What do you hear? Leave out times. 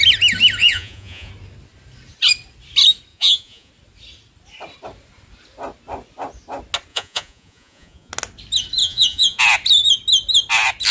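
Male Javan myna singing a long, rapid rolling chatter of clicks and trills.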